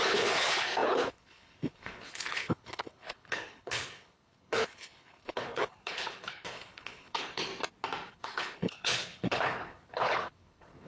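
Clear acrylic organizer trays being set into a drawer and hair tools dropped into them: a long scrape as a tray slides into place, then a string of sharp clicks, taps and short scrapes of plastic and metal on acrylic. Near the end the drawer slides shut.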